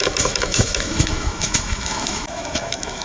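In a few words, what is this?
brush fire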